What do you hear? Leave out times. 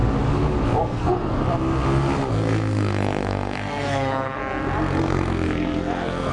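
500 cc classic racing motorcycles running hard on the straight, engines at high revs.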